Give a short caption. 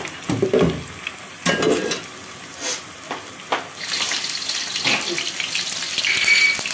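Hot oil sizzling in a steel wok while a metal spatula scrapes and taps against the pan.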